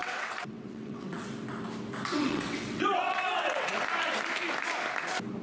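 Voices in a table tennis hall between rallies, with one rising-and-falling shout about three seconds in, over a steady hum and a few sharp ball clicks.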